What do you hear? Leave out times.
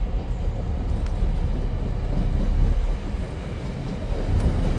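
LNER Azuma (Hitachi Class 800-series) train running past close by: low rumble of wheels on rail with clickety-clack over the joints.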